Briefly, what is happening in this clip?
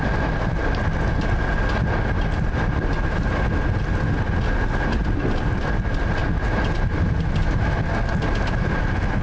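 Passenger train running along the track, heard from inside the carriage.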